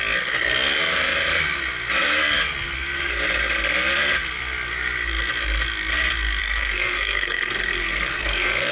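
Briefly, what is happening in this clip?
Kawasaki KDX two-stroke dirt bike engine heard from on the bike, the throttle opening and easing off over and over as it rides a rough trail, with rattles from the chassis.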